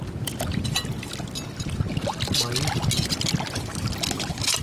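Oyster shells clicking and scraping against one another as a cluster is handled and turned over, with many short sharp clicks over a steady low wet background.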